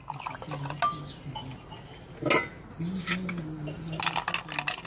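Ice cubes and a spoon clinking in a glass jug of sharbat: two single clinks, about a second and two and a half seconds in, then rapid clinking from about four seconds on as the spoon stirs the ice.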